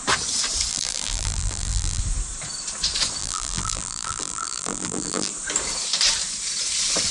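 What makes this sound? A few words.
cricket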